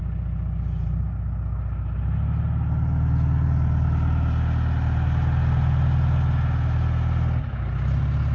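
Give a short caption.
Engine of a John Deere loader tractor running as the machine drives across rough grass.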